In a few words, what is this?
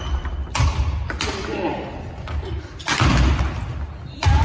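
badminton racket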